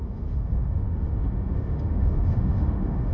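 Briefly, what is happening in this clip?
Steady low rumble of wind and water on the microphone.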